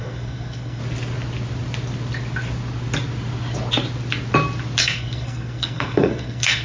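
Snow crab being eaten close to the microphone: wet, squishy chewing and smacking of crab meat with small clicks, and sharp cracks of crab-leg shell being snapped, the loudest a little past halfway and again near the end. A steady low hum runs underneath.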